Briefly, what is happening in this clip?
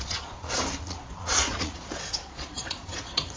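A person chewing and eating with chopsticks.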